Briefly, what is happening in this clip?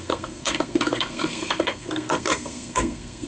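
Small irregular clicks and taps from fingers, thread and tying materials being worked on a hook held in a fly-tying vise, with two brief rustles.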